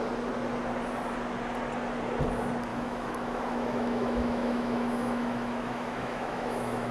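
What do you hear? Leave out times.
Rotary low-moisture carpet-cleaning machine running, its microfibre pad scrubbing a commercial loop olefin carpet. The motor gives a steady hum on one constant tone, with a few faint low knocks.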